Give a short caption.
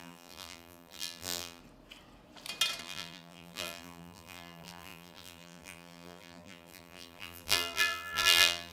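Hands eating from stainless-steel plates: fingers and metal rings scraping and tapping on the steel.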